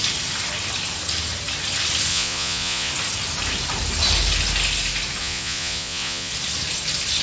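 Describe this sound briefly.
Salmon fillet sizzling in hot oil in a frying pan: a steady hiss dotted with small crackles and pops.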